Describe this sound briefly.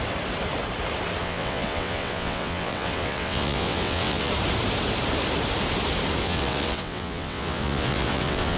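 Waterfall plunging into a rocky pool.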